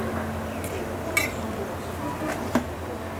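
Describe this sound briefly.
A metal spoon clinking and scraping against a porcelain rice bowl while eating, a handful of short sharp clinks over a steady low hum.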